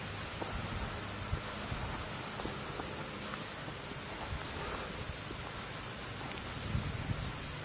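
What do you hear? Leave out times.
Steady high-pitched insect chorus buzzing continuously, over a faint low rumble, with a few soft thumps.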